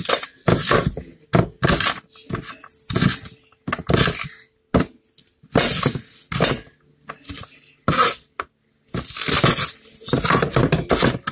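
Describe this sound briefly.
Kitchen knife chopping onion on a plastic cutting board.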